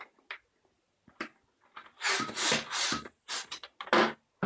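A hand balloon pump inflating a small yellow latex balloon, with a quick run of airy pump strokes about two seconds in. A single loud, sharp sound follows about four seconds in.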